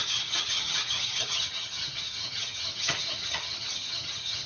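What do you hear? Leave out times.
Steel kitchen-knife blade ground in rapid back-and-forth strokes on a wet diamond sharpening plate.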